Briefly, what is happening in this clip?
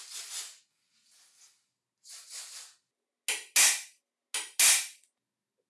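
Short bursts of hand-tool and parts-handling noise from a rusty vintage ice shaver being worked on: scrapes and clicks separated by silences.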